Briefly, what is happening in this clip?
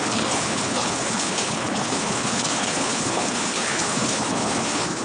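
Steady rain falling, an even hiss with a few light taps of drops.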